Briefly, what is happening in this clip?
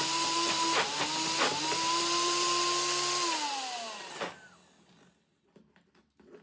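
Nutribullet Blender Combo's motor blending a thick frozen-fruit mix with the tamper pushed down into the jar. Its whine keeps dropping and climbing back as the load on the blades changes, with frequent knocks.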